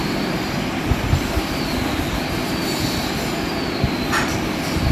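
Gas stove burner running under a kadai: a steady low rushing noise, with a faint wavering high whistle and one short click near the end.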